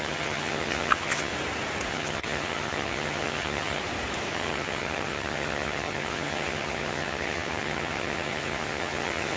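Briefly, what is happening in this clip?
Steady rush of sea surf on a rocky shore.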